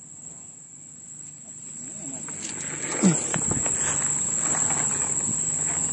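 Rice plants rustling and swishing as someone pushes through a paddy on foot, building up about two seconds in, with a short falling sound just after halfway. A steady high insect drone runs underneath.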